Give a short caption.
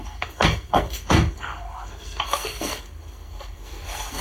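Scattered light taps, clicks and soft rubbing from hands and a measuring rule handled on a pine board.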